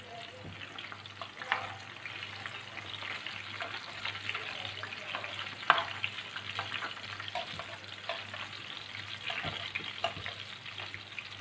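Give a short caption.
Stuffed bitter gourds sizzling as they shallow-fry in hot oil in a pan, a steady hiss broken by frequent sharp pops and clicks as they are turned over with a spatula and tongs.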